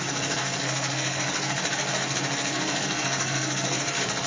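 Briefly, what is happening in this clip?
Pathescope 200B 9.5mm film projector running film at slow speed, its intermittent claw mechanism clattering in a fast, even rhythm.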